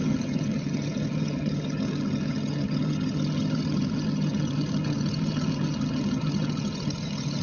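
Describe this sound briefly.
Rolls-Royce Merlin V12 of a Mk IX Spitfire running at low power as the aircraft taxis, a steady deep engine note with the propeller turning.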